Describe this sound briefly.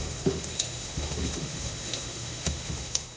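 Seared salmon pieces dropped with a utensil into a pan of simmering pineapple sauce: a soft sizzle with scattered light clinks and knocks.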